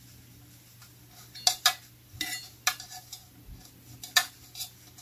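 A few light, irregular clicks and taps of a hard cup being handled and tapped while glitter is worked onto a tumbler, over a faint steady hum.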